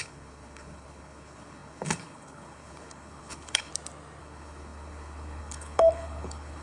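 A phone being handled up close: a few scattered taps and clicks, and a brief beep about five and a half seconds in, over a low steady hum.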